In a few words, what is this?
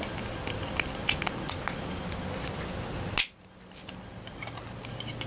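plastic toy parts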